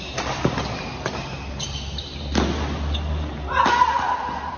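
Badminton doubles rally in a large hall: rackets smacking the shuttlecock in a quick back-and-forth, about one sharp hit every half second to second, with footfalls on the court. A held, higher-pitched sound rises about three and a half seconds in.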